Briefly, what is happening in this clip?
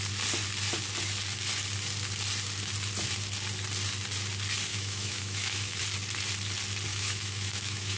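Egg fried rice sizzling in a hot pan with soy sauce just stirred through. It is being stirred, with a few faint clicks and scrapes of the utensil against the pan, over a steady low hum.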